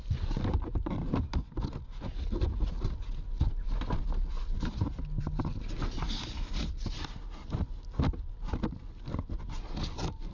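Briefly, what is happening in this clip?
Hard plastic under-glovebox trim panel knocking, clicking and scraping against the dashboard as it is pushed and wiggled up to seat its rear lugs: many irregular taps and knocks.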